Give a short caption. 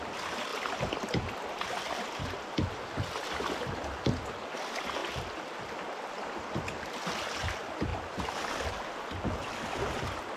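Shallow river rapids rushing around a kayak, a steady hiss of moving water with frequent irregular low thumps and knocks from the water against the hull.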